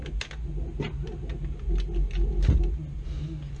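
Parts of a 3D-printed Caliburn foam blaster clicking and knocking as it is handled and put back together, with one sharper click about two and a half seconds in.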